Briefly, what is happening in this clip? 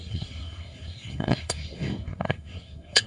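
Birds chirping and squawking in a dense, rapid chatter, with many short sharp clicks scattered through it.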